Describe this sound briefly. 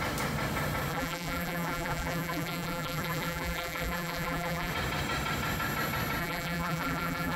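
OCA vacuum laminating machine running through its holding stage under vacuum and pressure: a steady mechanical hum of its pump, with a faint hiss.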